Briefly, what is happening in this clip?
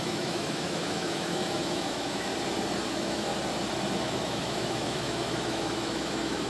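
A Dirt Dragon compact walk-behind floor scrubber running steadily as it cleans a luxury vinyl plank floor, its motor noise loud and even.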